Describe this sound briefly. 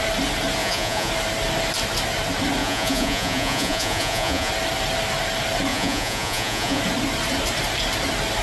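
Knife slicing through a red cabbage held in the hand, giving many short, irregular crisp cuts over a steady background hum.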